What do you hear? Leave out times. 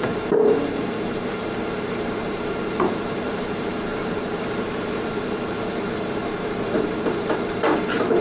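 Volumetric concrete mixer truck running steadily, with scattered sharp clanks and knocks as its steel discharge chute is worked.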